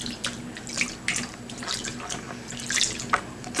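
Bath water in a baby's tub in a kitchen sink splashing and dripping in small irregular splashes, over a faint steady hum.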